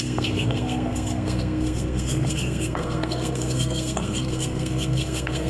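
Stiff brush scrubbing dust and plaster debris out of a plastic wall socket back box, a run of short scratchy strokes over a steady low hum.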